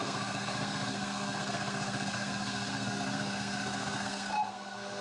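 Metal lathe running steadily with a constant motor hum while turning a scrap steel bar, with one brief sharp sound about four seconds in.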